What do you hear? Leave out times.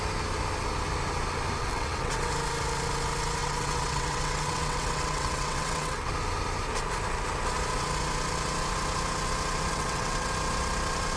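Yamaha FZ-07's parallel-twin engine running under way, a steady drone whose pitch drifts slowly up and down.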